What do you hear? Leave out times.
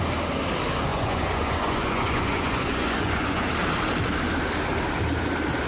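Rushing water, a steady loud hiss of a stream or falls, with irregular low rumbling bumps underneath.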